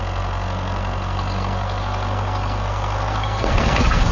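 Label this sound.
tractor engine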